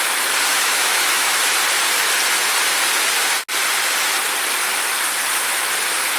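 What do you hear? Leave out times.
Heavy rain falling steadily, with water pouring off a roof edge.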